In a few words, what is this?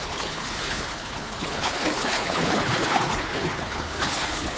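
sea waves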